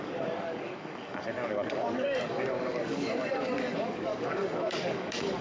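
Background chatter of several men's voices, with a few sharp knocks about one and a half seconds in and again around four and a half seconds in.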